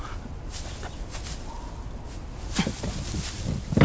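Footsteps and the rustle and crunch of dry straw being handled: a handful of separate sharp steps and crackles, the strongest near the end.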